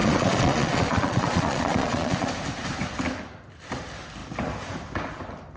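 A paper gift bag with tissue paper being shaken hard: the contents knock and rattle rapidly inside and the paper rustles. The shaking stops about three and a half seconds in, leaving a few lighter rustles and taps.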